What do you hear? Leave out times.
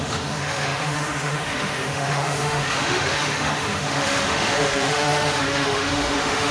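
Aircraft engine droning steadily, with a slow sweeping shimmer in its hiss as it passes.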